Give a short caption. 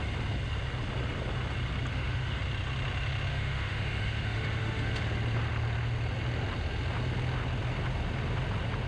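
BMW R1200GS Adventure's boxer-twin engine running steadily while riding, mixed with wind rush on the action-camera microphone.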